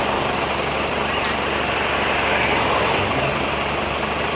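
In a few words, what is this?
vehicle engine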